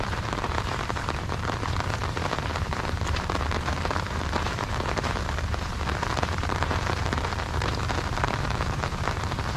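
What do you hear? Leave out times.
Steady rain falling on an umbrella held overhead and on the wet ground around, a dense patter of fine drops over a low rumble.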